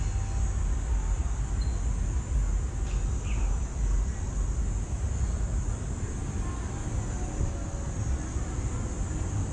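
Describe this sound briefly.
Steady outdoor city din, mostly a low rumble like distant traffic.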